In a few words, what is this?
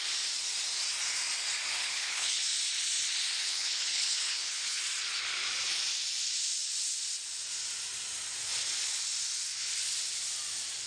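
steam locomotive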